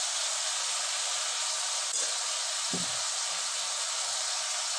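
Water lily stems frying in oil in a kadai on low heat: a steady sizzle, with a sharp click about two seconds in and a soft knock a second later as a spatula stirs them.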